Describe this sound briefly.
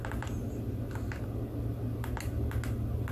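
Keys of a TI-Nspire CX CAS graphing calculator being pressed: a string of soft clicks, many in quick pairs, as a division is typed in. A low steady hum runs underneath.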